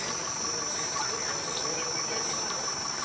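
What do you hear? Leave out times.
Steady high-pitched insect drone over a faint, even outdoor background, with distant voices barely audible.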